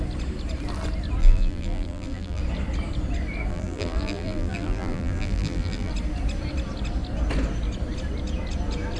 classroom sounds in the school yard